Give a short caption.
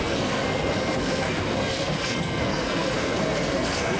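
GB Railfreight freight train of open box wagons passing close by at speed: a steady rolling rumble of steel wheels on the rails with repeated clicks over the rail joints and a wheel squeal that comes and goes.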